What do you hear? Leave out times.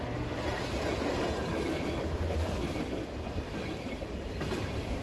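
Norfolk Southern freight train rolling past on jointed track, the wheels clicking over the rail joints car after car with a steady low rumble.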